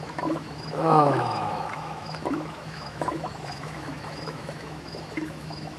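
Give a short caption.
Small lake waves lapping against a dock and the shore, with many small splashes and clicks.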